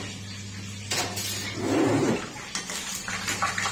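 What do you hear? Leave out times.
A metal spoon scrapes and clinks against a kadhai as dried lentil badi are stirred while they fry.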